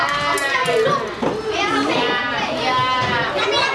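Classroom of primary-school children talking and calling out together, many high voices overlapping, some with drawn-out vowels.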